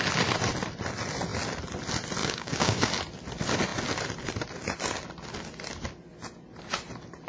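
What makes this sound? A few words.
plastic bag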